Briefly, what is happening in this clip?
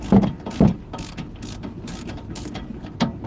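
Socket ratchet wrench clicking in short runs as brake caliper bolts are turned, with scattered sharp metallic clinks and one loud knock from tools and the caliper.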